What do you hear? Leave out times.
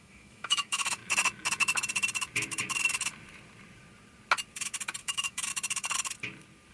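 Aerosol brake cleaner hissing in repeated short bursts as it is sprayed into a motorcycle fork slider, with a few sharp knocks and clinks of the metal tube.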